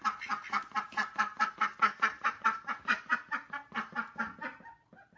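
Indian runner duck quacking in a rapid, even run of about five short quacks a second, dying away near the end.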